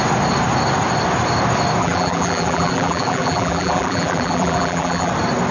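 Crickets chirping: one high continuous trill and a lower chirp pulsing about two and a half times a second, slowly fading.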